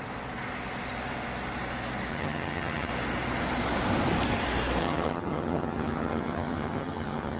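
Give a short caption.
Outdoor ambience.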